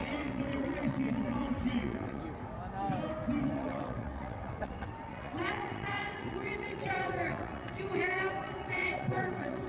Downing St, London, UK - March Against Racism meets Anti-War Demonstration